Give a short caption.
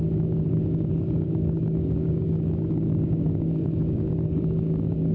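Boeing 747-400 cabin drone from its General Electric CF6-80C2 turbofans at climb power. It is a loud, steady hum with a strong low tone and a few fainter tones over a rushing airflow noise.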